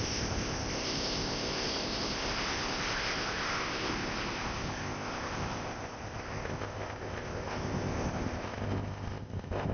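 Steady, loud rush of freefall wind buffeting the camera microphone. About nine seconds in, the rush drops and turns choppy and irregular as the parachute deploys and its canopy opens.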